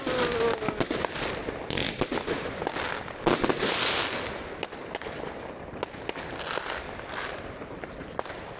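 Fireworks going off: a rapid run of bangs and crackling, loudest about three and a half seconds in, then thinning out.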